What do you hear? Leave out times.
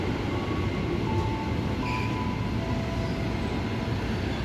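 KRL Commuter Line 205-series electric train pulling into a station and braking to a stop.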